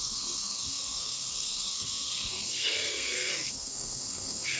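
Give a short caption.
CNC lathe turning a cast-aluminium wok body, with a steady hiss of coolant spray and a few steady machine tones.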